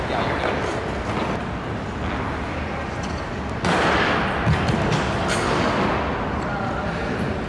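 Figure skates gliding and stroking on rink ice. About three and a half seconds in there is a loud, rough burst of a skate blade scraping the ice on a quad lutz jump, and under a second later a low thud on the ice.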